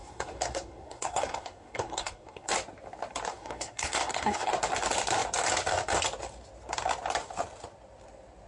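A chip bag crinkling and tearing as it is pulled open by hand, in a run of sharp crackles that is thickest around the middle and dies down near the end.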